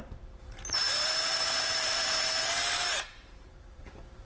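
Ryobi cordless drill drilling a pilot hole into wooden benchwork. It runs at one steady speed for about two seconds, starting about a second in, and starts again near the end.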